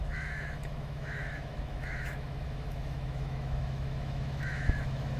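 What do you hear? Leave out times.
A crow cawing in three groups of two or three caws, over a steady low rumble that slowly grows louder: a diesel locomotive approaching in the distance.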